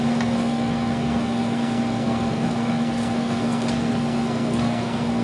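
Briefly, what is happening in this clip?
Steady mechanical hum, like a fan or air-conditioning unit running, with a few faint clicks and rustles of broomcorn stalks being handled and tied.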